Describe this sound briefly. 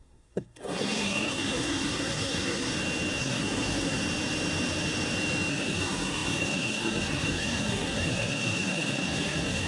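Leaf blower blowing air into a rock-crevice den to flush out a mink.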